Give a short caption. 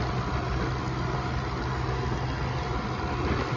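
Ford 3600 tractor's three-cylinder engine running steadily while the tractor drives along the road, with wind rushing past.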